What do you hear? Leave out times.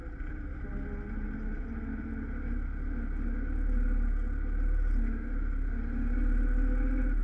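Quad bike (ATV) engine running under way, its revs rising and falling as it is ridden over a rough, muddy track, with wind rumbling on the microphone.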